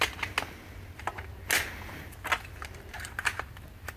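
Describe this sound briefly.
Scattered small clicks and knocks from a rifle being handled and aimed.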